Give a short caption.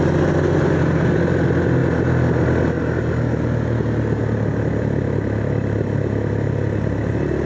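Motorcycle engine running while riding along.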